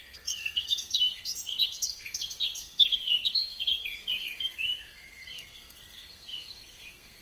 Veuvey-sur-Ouche, France - Bouhey forest
Passing through the Bouhey forest in Veuvey-Sur-Ouche, a clearing was full of birds shouts. This happy landscape made me think to put outside the recorder. Although the site is drowned by a significant wind, springtime atmosphere with Eurasian Blackcap and Common Chiffchaff is particularly pleasant. Regularly hornbeam branches clashes.
La Bussière-sur-Ouche, France